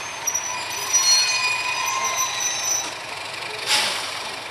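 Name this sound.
diesel locomotive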